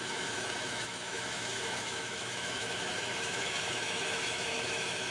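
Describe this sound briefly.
Toilet tank refilling after a flush through a Fluidmaster 400A fill valve: a steady hiss of water rushing through the valve with a high whine in it, and water splashing and churning into the tank.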